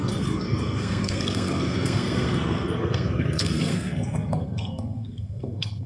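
Close-miked chewing of a mouthful of grilled fish, with wet mouth sounds and a few sharp clicks; it dies down near the end.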